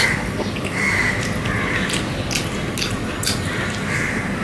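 Close-up chewing of a mouthful of rice and shukto eaten by hand, with a few sharp wet mouth clicks.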